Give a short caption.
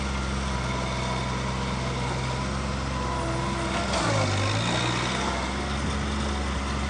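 Bobcat 463 skid-steer loader's diesel engine running steadily as the machine drives and works its snow bucket.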